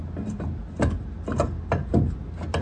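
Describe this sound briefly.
Irregular light metallic clicks and knocks of brake pads and caliper being handled and seated over the rotor of a truck's front disc brake.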